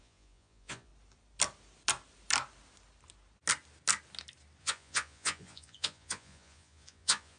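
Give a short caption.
Thick, glossy blue slime being pressed, folded and squeezed by hand, giving sharp, irregular pops and clicks.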